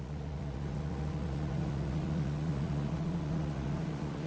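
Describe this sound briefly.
Inside an Alexander Dennis Enviro400 double-decker bus on the move: a steady engine and drivetrain drone.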